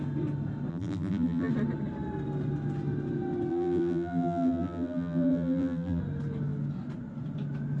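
Berlin S-Bahn electric train braking into a station: the traction motor whine falls steadily in pitch and dies away as the train comes to a stop, over a low running hum.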